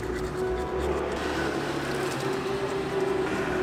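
A manual toothbrush scrubbing teeth, a steady scratchy hiss, with a low rumble of street traffic underneath.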